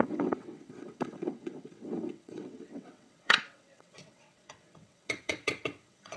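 Irregular small clicks and knocks of objects being handled, with a sharper click about three and a half seconds in and a quick run of clicks near the end.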